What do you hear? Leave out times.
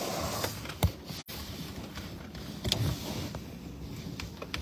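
Irregular small clicks and a few soft thumps from a phone being handled and settled in place inside a quiet truck cab.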